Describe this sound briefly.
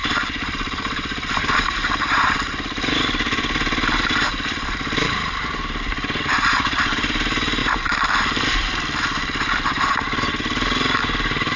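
Dirt bike engine revving up and down with the throttle while riding a rough trail. Short knocks and clatter from the bike over bumps come through.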